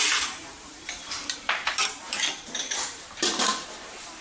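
Dishes and metal utensils clinking and clattering as bowls of food are served, a series of sharp, irregular clinks and knocks.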